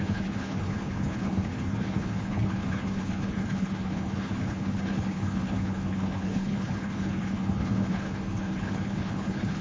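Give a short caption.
Boat engine running steadily, an even drone with a constant hum that holds one pitch.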